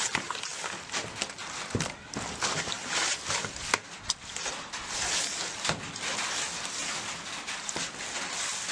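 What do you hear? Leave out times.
Raw pork pieces being tossed and mixed with chili paste in a plastic basin: irregular wet squelching with sharp knocks and clicks.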